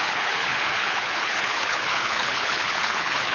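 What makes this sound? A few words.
crowd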